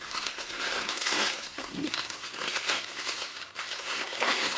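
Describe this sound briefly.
Plastic packaging, a duct-taped bubble mailer and plastic wrap, crinkling and rustling as it is handled and pulled open by hand, with a few brief pauses.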